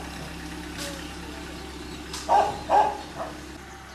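Small vehicle engine idling steadily. Two short loud calls break in about two and a half and three seconds in.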